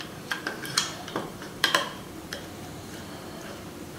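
Small screwdriver turning the terminal screws of a Sonoff Wi-Fi switch module, opening the terminals: a handful of faint, short clicks and ticks in the first two and a half seconds, then quiet.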